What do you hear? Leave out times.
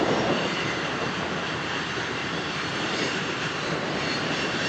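Freight train's covered grain hopper cars rolling past: a steady noise of steel wheels running on the rails.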